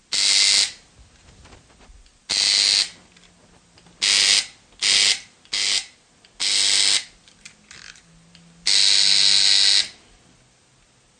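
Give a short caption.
Vintage Soviet mains-powered electric gas-stove lighter arcing across its spark gap in repeated bursts, about fifteen times.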